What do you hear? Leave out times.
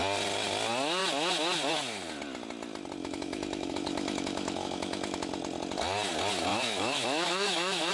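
Husqvarna 550 XPG two-stroke chainsaw cutting through a tree trunk.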